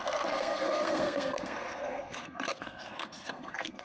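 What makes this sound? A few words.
skateboard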